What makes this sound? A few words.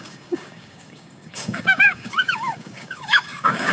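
puppy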